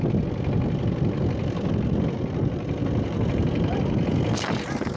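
Motorboat engine running steadily, a loud low drone. There is a brief sharp sound near the end.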